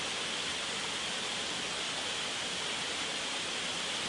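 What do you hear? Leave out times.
Small waterfall cascading down a rocky brook: a steady rush of falling, splashing water.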